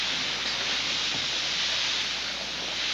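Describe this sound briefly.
Water spraying steadily from a garden hose nozzle, a continuous hiss that starts suddenly and keeps going.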